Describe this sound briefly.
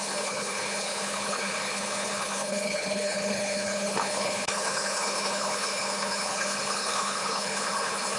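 Bandsaw running with a steady hum, its blade cutting a curve through a thick wooden block.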